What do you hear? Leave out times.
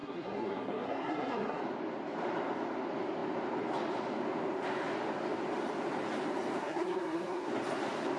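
An R46 subway train running along an underground station platform: a loud, steady rumble of wheels on rail and running gear.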